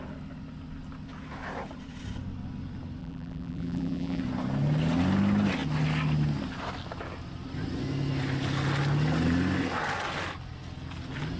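Off-road 4x4's engine revving up and easing off in three surges over a steady low engine hum, with a rough noisy layer during each surge.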